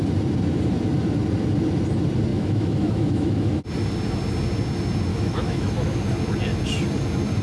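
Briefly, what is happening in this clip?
Steady low engine and air noise inside a jet airliner cabin, heard as several short clips joined by abrupt cuts, each with a slightly different pitch and level. The last clip is the jet rolling along the runway.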